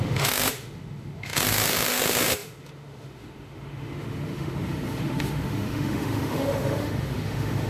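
Cordless impact wrench hammering in two short bursts, the second lasting about a second, as it spins off the flywheel nut of a Yamaha Mio Sporty scooter engine. A steady low hum runs underneath.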